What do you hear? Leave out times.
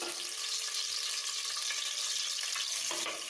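Whole boiled eggs frying in hot oil in an aluminium pressure cooker.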